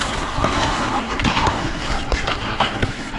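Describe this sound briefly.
Skis and poles working uphill on snow during a ski-touring climb: irregular crunching and scraping with sharp knocks from pole plants and ski strides.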